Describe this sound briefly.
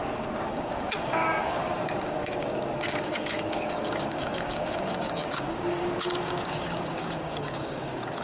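Scattered sharp metallic clicks and taps of a wrench turning the bolts of a homemade plate-and-bolt puller on a scooter's CVT roller boss, over a faint steady background.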